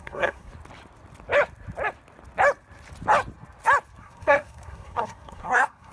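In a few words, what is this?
dog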